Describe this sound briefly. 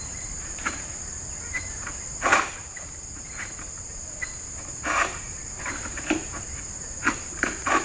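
A steady, high-pitched chorus of insects, with scattered sharp cracks and rustles from a long harvesting pole working in an oil palm's crown.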